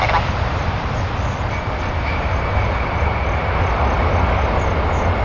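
Boeing 747's four jet engines running with a steady rushing noise and low rumble as the airliner rolls out along the runway just after touchdown. A faint high whine joins about one and a half seconds in.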